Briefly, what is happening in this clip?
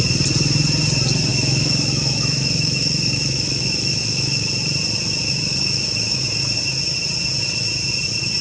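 Steady insect drone, two unbroken high tones, over the low rumble of a motor vehicle.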